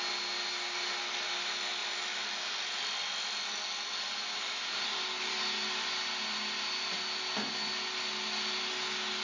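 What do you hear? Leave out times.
Work Sharp Ken Onion Edition electric belt sharpener running steadily, its worn coarse abrasive belt grinding along a steel machete blade with a constant motor hum and hiss. The grinding hiss shifts a couple of times as the blade is moved along the belt.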